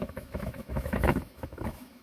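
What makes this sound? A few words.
handling noise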